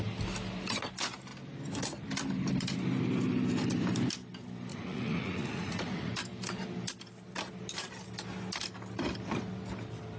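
House demolition: scattered knocks of a hammer on the ceiling and walls and the clatter of falling lath and debris, over a steady low hum.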